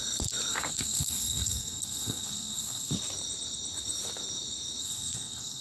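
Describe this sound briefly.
Crickets chirping steadily at night, a constant high-pitched trill.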